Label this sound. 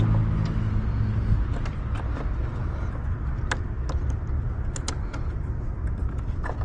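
screwdriver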